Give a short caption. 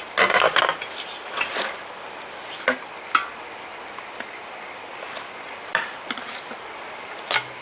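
Metal tyre levers clinking and clacking in scattered sharp knocks against each other and the alloy rim while the tyre bead is levered off a little at a time.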